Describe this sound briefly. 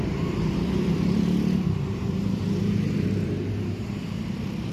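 Road traffic passing close by: trucks, motorcycles and a bus driving past with a steady engine drone.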